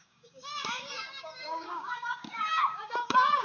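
After about a second of near quiet, several boys' voices call and shout over one another during an outdoor volleyball game. A sharp smack near the end fits a hand hitting the volleyball.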